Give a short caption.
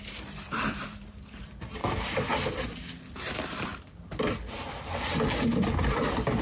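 Bubble wrap and packing tape being torn and crumpled by hand, in irregular rustles and rips.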